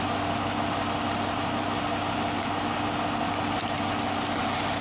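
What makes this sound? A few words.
car engine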